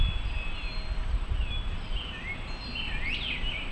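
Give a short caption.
Many small birds chirping and calling, with the light ringing of metal wind chimes.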